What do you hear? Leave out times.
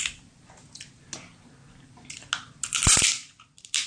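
Crab leg shells cracking and snapping apart by hand, a series of sharp, irregular cracks with quiet gaps between.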